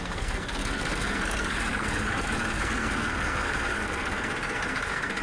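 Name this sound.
toy motor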